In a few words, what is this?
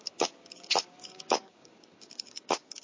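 pull starter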